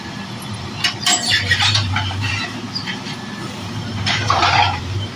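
CASE backhoe loader's diesel engine running with a steady low hum that swells twice as the backhoe works, while the bucket scrapes through loose soil and stones with a few short clinks.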